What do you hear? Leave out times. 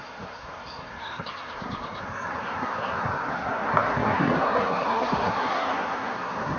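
Wind buffeting the microphone in gusts.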